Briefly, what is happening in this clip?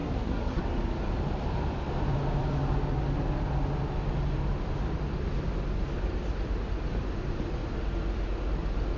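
City street traffic: vehicle engines running and passing.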